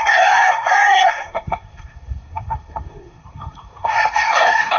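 Gamefowl roosters crowing: a long crow right at the start lasting about a second and a half, and a second crow about three and a half seconds in.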